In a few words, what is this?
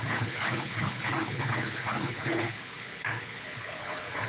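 ladle stirring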